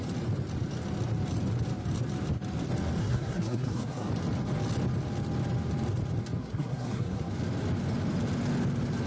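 A vehicle engine running steadily under way, with a continuous rumble of road and travel noise.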